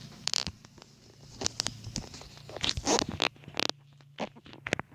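Handling noise: a series of irregular rustles, scrapes and knocks as the camera and things close to it are moved about by hand, over a faint steady low hum.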